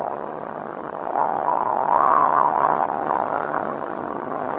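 Snowstorm ambience: a steady, dull rush of wintry wind that swells for a couple of seconds in the middle and then eases off.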